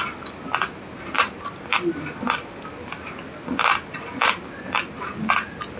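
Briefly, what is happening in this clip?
Raw basmati rice grains being chewed.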